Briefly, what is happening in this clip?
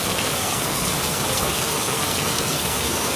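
Steady rain falling: an even hiss full of small pattering drops.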